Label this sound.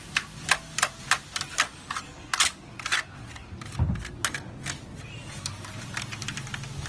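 toothbrush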